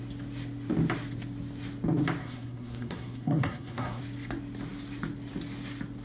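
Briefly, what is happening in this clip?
Bread dough being kneaded by hand on a floured wooden table.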